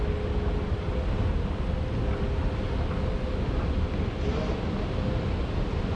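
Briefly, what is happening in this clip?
Escalator running: a steady mechanical rumble with a constant hum.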